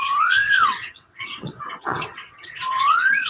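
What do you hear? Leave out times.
Many caged birds in a mixed aviary of small parrots and finches chirping and squawking together.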